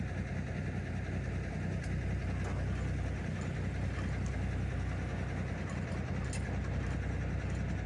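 Heavy diesel engine idling steadily with a low, even rumble, most likely the semi tractor that hauled the lowboy trailer, left running. There are a few faint ticks.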